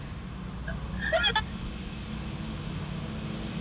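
A low steady hum running under the call audio, with a short voice sound, like a brief laugh or murmur, about one and a half seconds in.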